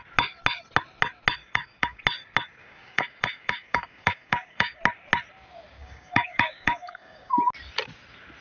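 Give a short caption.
Stone striking green bamboo stakes to drive them into the soil.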